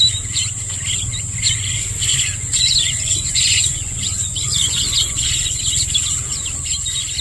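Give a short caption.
A flock of small perching birds chirping busily, many short calls overlapping, over a steady high-pitched buzz of insects.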